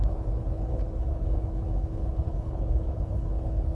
Wind farm: a rotating humming generator in the green environment, cycles of birds, weather, distance; audio stream, Bernau bei Berlin, Germany - The becalmed drone continues with twangs and owls
There is light rustling in the leaves very close to the mics. Again unknown - maybe mice.